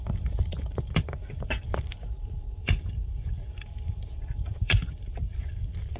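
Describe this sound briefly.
A hand pick striking hard, stony soil.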